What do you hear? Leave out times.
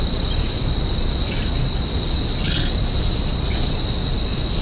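Forest insects keeping up a steady high-pitched trill, with short chirps now and then, over a low background rumble.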